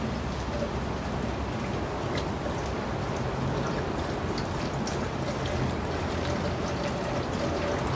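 Gasoline pouring in a thin, steady stream from a plastic gas can into a container, faint, with scattered small splashes, while measuring fuel for a 25:1 two-stroke mix.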